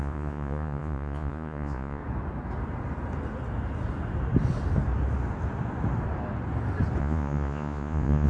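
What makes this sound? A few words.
traffic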